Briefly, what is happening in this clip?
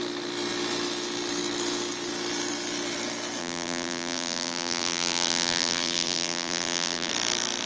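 Power-fed woodworking cutter, a planing or moulding machine with a roller feeder, running continuously as it machines thin wooden strips: a steady motor hum under the noise of cutting wood.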